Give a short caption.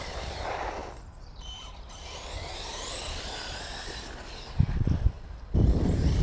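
Traxxas 1/16 E-Revo's brushless motor, run on 3S, whining as the RC truck drives, its pitch sliding up and down again and again as it speeds up and slows.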